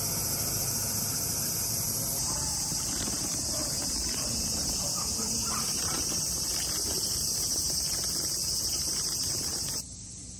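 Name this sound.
insects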